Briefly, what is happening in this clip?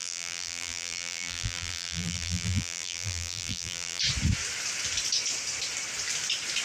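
Rain falling on a glass canopy roof and garden foliage: scattered drop ticks over a steady quiet hiss.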